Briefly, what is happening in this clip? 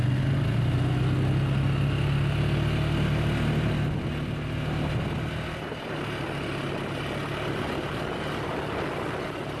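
ATV engine running steadily while riding along a gravel trail, with tyre and wind noise.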